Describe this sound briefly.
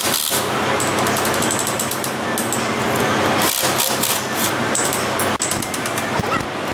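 Cordless impact wrench hammering the oil pan bolts off a UAZ 469 engine block, in several bursts with short pauses as it moves from bolt to bolt.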